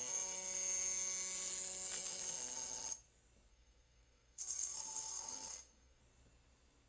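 Rotary engraving tool whining at high speed as its bit grinds into a wine glass. It runs for about three seconds, stops abruptly, runs again for about a second, then stops.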